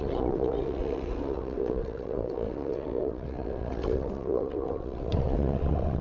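Wind buffeting the microphone over open sea, with the steady wash of water and a low rumble from the boat.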